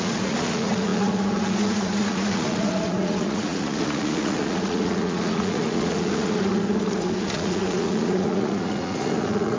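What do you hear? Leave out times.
A boat engine running steadily at one pitch, with wind and water noise.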